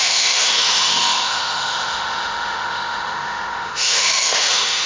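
Electric gear motor of a 3D-printed InMoov robot arm's bicep whining as it bends the elbow up: a loud start that settles into a steady whine with a few held tones. About four seconds in it sets off again with a fresh loud burst as the arm reverses.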